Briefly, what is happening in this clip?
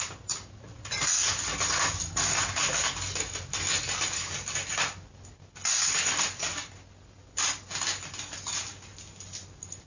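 Small metal swing-top bottle cap parts (wire bails, collars and stoppers) clinking and rattling against each other and the tray as they are picked through by hand. The clatter comes in irregular bursts with short pauses.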